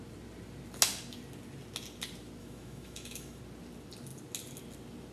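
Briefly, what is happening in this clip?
Cooked crab-leg shells cracking and snapping as they are broken open by hand, in scattered sharp cracks.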